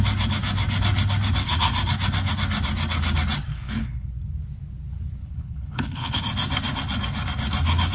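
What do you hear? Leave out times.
A KME guided-rod sharpener's hone is stroked rapidly back and forth along the steel edge of a clamped folding knife, making a continuous gritty scraping.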